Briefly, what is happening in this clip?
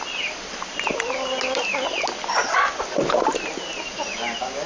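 Birds chirping in many short, repeated calls. Over them come a few sharp pops and splashes of fish snapping floating feed pellets at the water surface.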